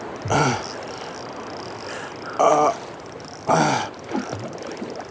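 Shimano Stella spinning reel being cranked against a hooked brown trout, a steady whirring mechanical noise, with three short vocal exclamations over it.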